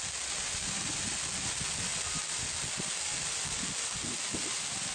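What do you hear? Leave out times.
Hand-held sparkler burning.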